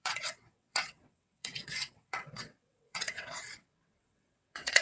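A metal spoon scraping thick wet onion and coriander paste out of a stainless steel mixer-grinder jar: about six short scrapes with brief pauses between them.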